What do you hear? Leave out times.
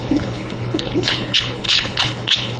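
Puppy sucking on a rubber pacifier.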